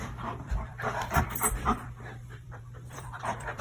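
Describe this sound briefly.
An Alaskan Malamute and a Newfoundland puppy play-wrestling on carpet. There is dog panting, with irregular scuffling and a few soft knocks as they grapple and mouth at each other.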